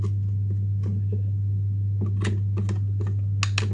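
Small plastic and metal clicks and taps as a handheld electric incense burner is handled with a small metal tool: a few separate clicks, then a quick run of them near the end, over a steady low hum.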